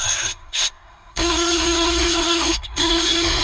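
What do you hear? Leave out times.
Cordless drill running a small bit into metal tubing to drill pilot holes: a steady whine in four runs.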